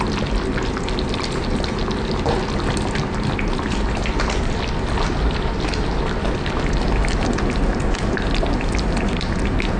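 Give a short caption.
Thick veal and mushroom stew (fricandó) simmering in a stainless steel pan, many small bubbles popping over a steady hiss.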